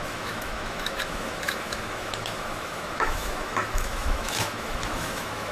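Light clicks and crinkles of small plastic stationery being handled on a tabletop, with a few louder crackles about three to five seconds in as a plastic-wrapped pack of felt-tip pens is picked up.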